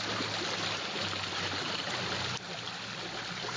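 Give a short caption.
Steady rushing of water flowing in a small irrigation ditch.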